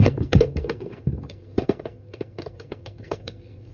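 Handling knocks and clicks as an air fryer's power plug is pushed into a wall socket: two heavier knocks within the first second, then a run of lighter, irregular clicks that stop shortly before the end.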